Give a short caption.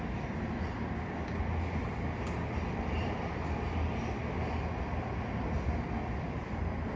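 Hitachi CQ311 rapid-transit rail car running through a tunnel, heard from inside.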